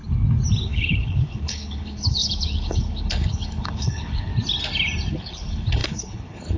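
Small birds chirping in short, quickly repeated phrases over a steady low rumble.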